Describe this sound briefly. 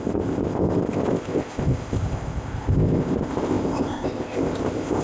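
Small waves washing and splashing over a rocky shoreline in an irregular, surging rush, with wind buffeting the microphone.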